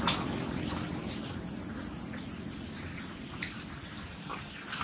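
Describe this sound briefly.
Steady high-pitched insect chorus, with a few faint clicks and crinkles of a plastic water bottle being chewed by a young macaque.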